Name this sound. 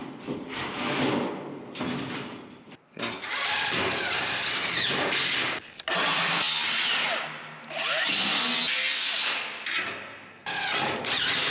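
drill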